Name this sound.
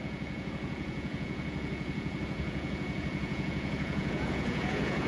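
engine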